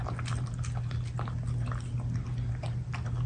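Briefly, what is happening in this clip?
A dog eating soft minced food from a stainless steel bowl.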